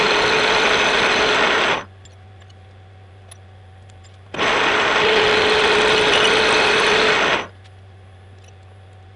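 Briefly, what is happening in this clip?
A boring head in a CNC mill spindle cuts steel to enlarge a drilled hole.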